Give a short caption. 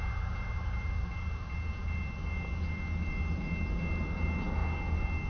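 Railroad grade-crossing warning bell ringing as a steady two-pitch tone, the signal that the crossing is activated for an approaching train, over a steady low rumble.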